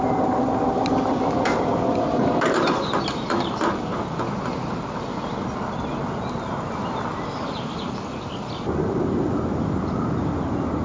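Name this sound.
crossing barrier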